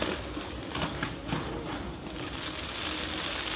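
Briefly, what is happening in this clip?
Fireworks going off from a skyscraper: a continuous low rumble of bursts.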